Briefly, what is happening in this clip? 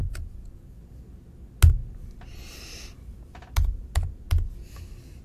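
Typing on a computer keyboard: about ten irregular, widely spaced keystrokes, a few of them sharp and much louder than the others.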